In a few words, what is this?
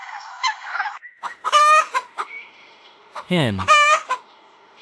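hen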